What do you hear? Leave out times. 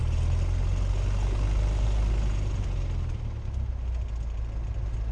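Cessna 172R's four-cylinder Lycoming engine and propeller running, heard inside the cabin as a loud steady drone.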